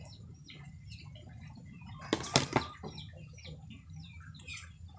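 Wet handling of marinated squid on a ceramic plate by hand, with a quick cluster of three sharp knocks about halfway through. Short high chirps are scattered throughout over a low steady hum.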